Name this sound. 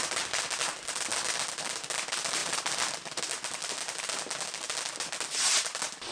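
firework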